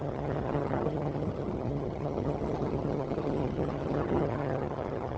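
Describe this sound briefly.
Air blowing out of an LG window air conditioner's vent onto a microphone held up close.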